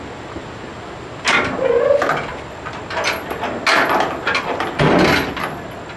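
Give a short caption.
Aluminum-skinned camper doors being handled and shut.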